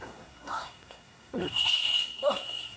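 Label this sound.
puppy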